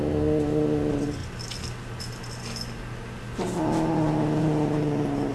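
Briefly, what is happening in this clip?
Lilac lynx Balinese kitten growling over a toy it has grabbed.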